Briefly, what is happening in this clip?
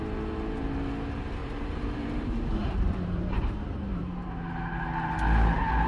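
Honda S2000's four-cylinder engine at full throttle, heard from inside the cabin, rising in pitch and dropping back through several upshifts.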